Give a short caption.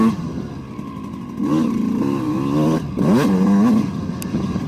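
Two-stroke single-cylinder engine of a 2002 Suzuki RM125 fitted with an Eric Gorr 144 big-bore kit, ridden hard: the throttle is opened and closed many times, the exhaust note rising in pitch with each burst and dropping between. Knocks and clatter from the bike over the rough trail come in between.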